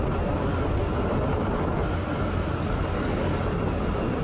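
Motorcycle engine running at a steady cruising speed, heard from on the bike with wind and road noise. A short run of sharp ticks comes right at the end.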